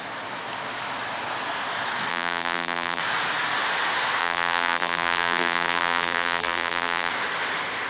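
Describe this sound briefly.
Lionel and Marx model trains running on their track.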